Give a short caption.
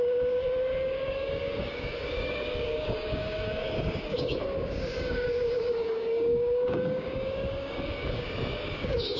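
Go-kart engine running hard under load, its pitch rising and falling gently a few times as the kart speeds up and lifts for corners.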